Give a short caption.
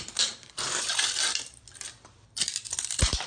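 Heavy leather boots with spurs stomping and grinding the debris of a smashed tube radio on a concrete floor: irregular crunches, scrapes and metallic clinks of plastic, wood and metal pieces.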